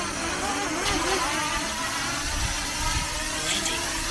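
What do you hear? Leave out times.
DJI Mini 2 drone's propellers buzzing as it descends and touches down, with wind rumbling on the microphone.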